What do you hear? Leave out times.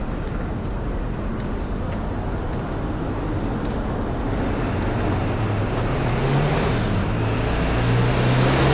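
Street traffic noise.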